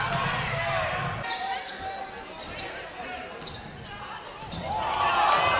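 Basketball dribbled on a hardwood gym floor, with players' and spectators' voices; the crowd grows louder near the end.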